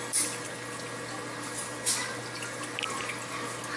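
Reef aquarium's water circulation running: a steady low pump hum under a constant trickle of water, with two short splashes or drips at the surface, about two seconds apart, and a small bubbly plip near the end.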